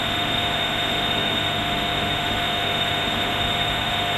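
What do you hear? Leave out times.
Steady electrical hum with a constant high whine and hiss from a blank stretch of videotape playback.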